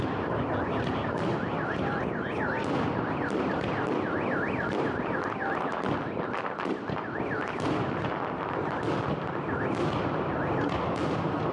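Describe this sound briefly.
Aerial fireworks display: a dense, continuous run of bangs and crackle from bursting shells, many reports in quick succession with no pause.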